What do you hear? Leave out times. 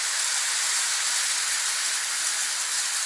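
Lionel electric toy train running on its track.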